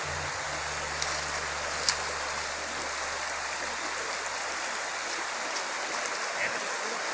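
Shallow river flowing steadily: an even rush of running water, with a faint low hum through most of it.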